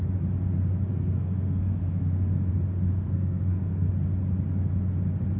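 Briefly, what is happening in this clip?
Steady drone of a jet airliner in flight, heard inside the cabin: a deep engine and airflow rumble with a faint steady whine over it.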